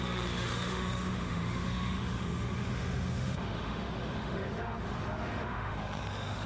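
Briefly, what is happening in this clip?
ATV engines revving hard in deep mud, pitch climbing and falling in repeated surges.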